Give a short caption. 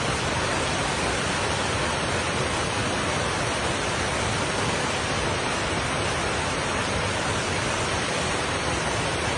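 Waterfall and shallow rocky stream rushing: a steady, even hiss of falling and running water that does not change.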